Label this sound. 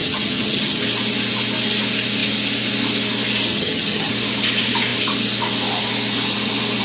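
water faucet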